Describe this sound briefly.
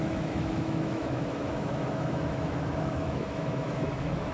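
Claas Dominator 68 combine harvester's diesel engine running steadily while its unloading auger empties the grain tank into a trailer.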